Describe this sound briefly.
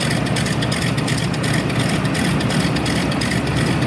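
Ford Trimotor's three radial engines idling with a steady, even pulse.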